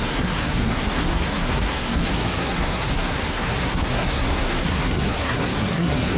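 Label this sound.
rain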